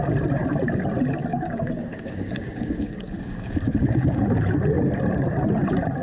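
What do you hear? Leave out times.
Scuba divers breathing through their regulators, heard underwater through a camera.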